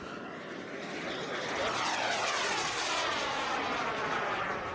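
Turbine engine of a radio-controlled Comp-ARF Hawk model jet making a fly-past: a steady whine that swells to its loudest about two seconds in, then drops in pitch as the model passes.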